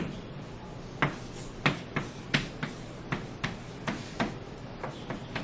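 Chalk writing on a blackboard: an uneven run of sharp taps, about two a second, as the chalk strikes and strokes the board.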